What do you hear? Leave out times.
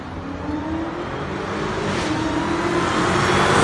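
Dodge Hellcat's supercharged V8 revving hard and accelerating away.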